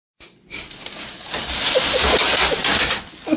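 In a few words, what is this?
cat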